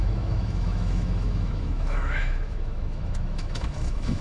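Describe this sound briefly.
Semi truck's diesel engine idling, a steady low rumble heard from inside the cab.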